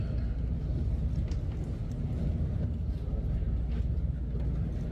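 Loud, steady low rumble with a few faint scattered clicks and taps over it.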